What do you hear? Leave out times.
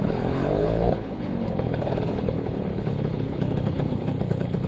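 Yamaha SS motorcycle engine running under way, with steady wind and road noise on the microphone.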